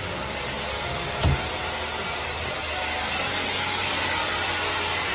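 Steady rush of a small electric blower running, with one dull thump about one and a half seconds in.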